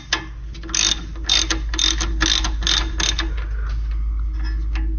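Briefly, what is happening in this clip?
12 mm ratcheting box-end wrench clicking as it cinches up a brake hose bracket bolt.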